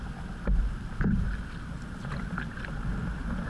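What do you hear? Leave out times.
A canoe being paddled: paddle strokes in the water over a steady hiss, with several sharp, dull knocks carried through the hull.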